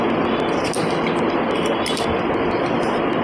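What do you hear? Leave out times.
A handful of sharp metallic clicks as the hex keys and socket pieces of a folding multi-tool are handled and fanned out, over a steady background hiss.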